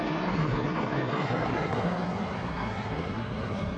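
Roller coaster train running along its track: a loud, steady noise heavy in the low end, with no distinct clicks or knocks.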